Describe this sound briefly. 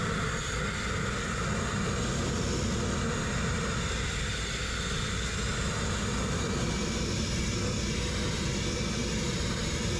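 Abrasive grit blasting: a blast nozzle driving compressed air and grit against steel in a loud, steady hiss.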